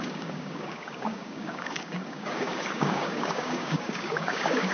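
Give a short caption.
Water lapping and splashing around a sea kayak as it is paddled on a calm sea, with many small drips and splashes from the paddle.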